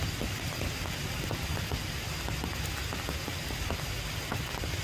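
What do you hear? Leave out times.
Rain in the tree canopy.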